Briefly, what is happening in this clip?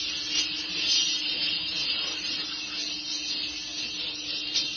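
Makhana (fox nut) seeds rattling and scraping as they are worked in pans over open fires. Scattered sharp clicks and a hiss sit over a steady hum.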